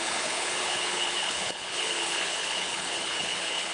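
Steady drone and hiss of a departing freight train's rear British Rail Class 66 diesel locomotive, with a thin steady high whine over it.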